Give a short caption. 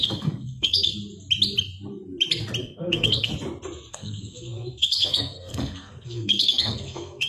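Caged European goldfinch singing.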